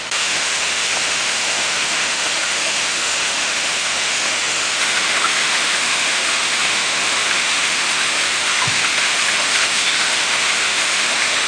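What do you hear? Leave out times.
A small waterfall splashing down a rock face.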